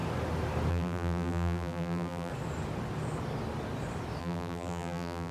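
A 1983 Evergo 4P-8CLW four-blade ceiling fan running steadily at speed: a constant low motor hum with an even rush of air.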